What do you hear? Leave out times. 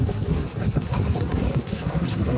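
Strong wind buffeting the microphone on a sailing yacht's deck, with a slack sail flapping in the wind and giving irregular knocks.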